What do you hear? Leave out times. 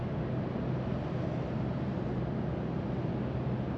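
Steady wind buffeting the microphone, with the steady hum of a quadcopter drone's propellers overhead as it flies in the wind.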